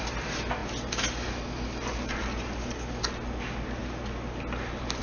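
Trading cards handled and slid through by hand, giving a few faint, sharp clicks, over a steady low hum.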